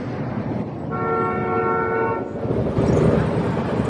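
Steady traffic rumble with a train horn sounding once, a held chord of several tones lasting a little over a second.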